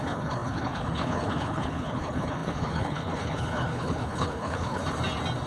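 Steady road and tyre noise with a low engine hum, heard inside the cabin of an SUV cruising at highway speed.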